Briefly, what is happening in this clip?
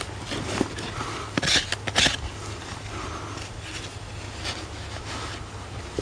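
Metal hand tool scraping, picking and prying at packed dirt and rock, in irregular clicks and short scratches.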